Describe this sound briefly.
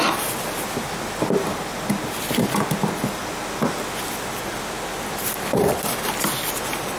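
Scattered clicks, knocks and scrapes of a screwdriver working plastic screws out of a car's plastic wheel-arch liner.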